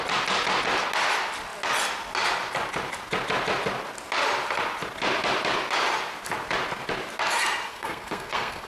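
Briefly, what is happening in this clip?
Chef's knife chopping garlic on a cutting board.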